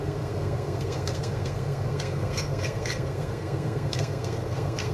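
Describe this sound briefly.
Small metal parts clinking.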